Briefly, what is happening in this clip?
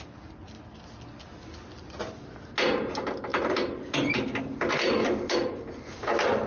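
Hand dismantling of a 1974 Whirlpool belt-drive washer's metal mechanism.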